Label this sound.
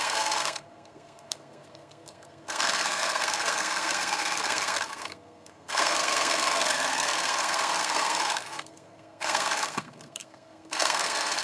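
sewing machine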